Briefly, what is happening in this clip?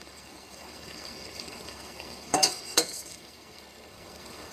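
Pork braising in a pan on the stove, sizzling steadily.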